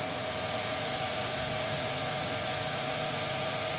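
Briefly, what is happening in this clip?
Mitsubishi industrial sewing machine stitching a pillow-top border, running in long steady stretches broken by rapid stop-start bursts.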